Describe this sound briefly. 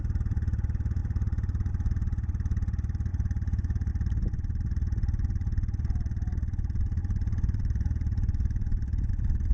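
1990 Honda Gold Wing GL1500's flat-six engine idling steadily, exhausting through aftermarket Harley-Davidson mufflers.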